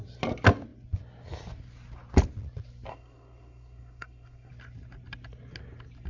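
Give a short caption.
Small clicks and knocks of clipper parts being handled and pressed into place.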